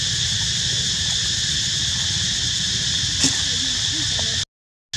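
Steady chorus of insects such as crickets or cicadas, with a single sharp click about three and a half seconds in. The sound cuts out completely for about half a second near the end.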